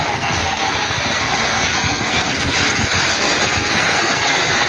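City street ambience: road traffic running past, with wind rumbling on the microphone.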